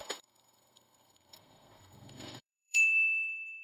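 MIG spool-gun welding arc crackling, stopping about half a second in. Then a faint low hum, and near the end a single sharp, bell-like ding that rings down slowly.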